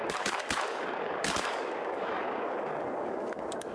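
Shotguns fire a quick volley of about four shots in the first second and a half, the last one the loudest, each report trailing into a long echo that slowly fades.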